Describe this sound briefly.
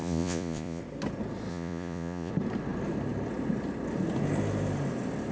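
Car engine running as the car rolls slowly forward, heard from inside the cabin.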